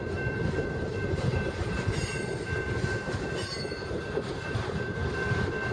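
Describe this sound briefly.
Double-stack intermodal container cars of a freight train rolling past, steel wheels rumbling and clacking on the rails.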